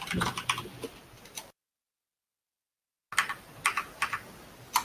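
Computer keyboard typing: a run of quick key clicks, then the audio drops out completely for about a second and a half, then a few more separate key taps. The dropout is the video-call audio cutting out entirely.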